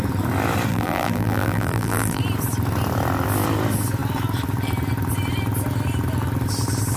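Dirt bike engine running at a steady low note while the bike is ridden through a flooded, muddy trail.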